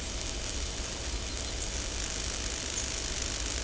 Lithuania, under high voltage line
high voltage lines, cracking and crackling electricity in the wires